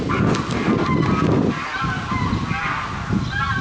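Domestic fowl calling repeatedly with short, pitched calls, with some rougher low sound in the first two seconds.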